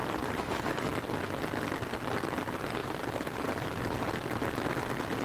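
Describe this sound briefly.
Steady heavy rain falling on an open umbrella directly overhead and on the surface of a lake: a dense, even patter with no let-up.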